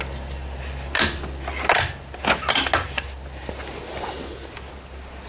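Handling of a Barrett MRAD rifle and a trigger pull gauge between trigger-weight tests: several sharp clicks and clacks between about one and three seconds in, over a low steady hum that fades out about two seconds in.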